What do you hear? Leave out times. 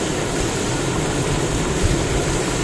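Small mountain stream running, a steady rush of water.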